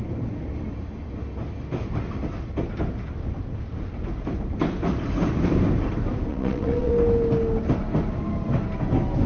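Sotetsu 8000 series electric train with a Hitachi GTO-VVVF inverter, heard running: a steady rumble with wheels clicking over rail joints. In the second half the inverter and traction motors start to whine, with several tones gliding slowly downward as the train slows.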